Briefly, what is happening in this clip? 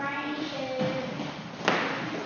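Children's voices in a large room, with a few separate thumps on a hard floor.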